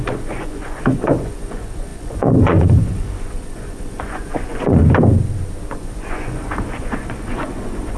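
A few light knocks, then two heavier thuds about two seconds apart, from doors being shut.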